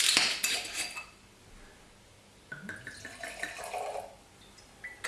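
A wine bottle being opened, with a short noisy rasp in the first second, then wine poured into a wine glass for about a second and a half, with a small click near the end.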